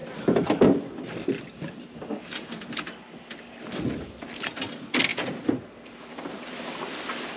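Hollow knocks and clatter of a small rowboat bumping the dock as a person climbs out onto it, with steps on the deck boards; the loudest knocks come about a second in and about five seconds in. Crickets trill steadily behind.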